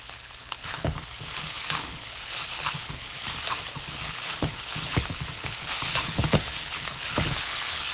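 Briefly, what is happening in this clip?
Flat egg noodles and minced meat sizzling as they stir-fry in a frying pan, with the utensil tossing them clicking and scraping against the pan many times.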